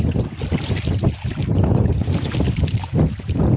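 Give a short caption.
Gusting wind rushing over the microphone at sea, with waves against a small outrigger boat.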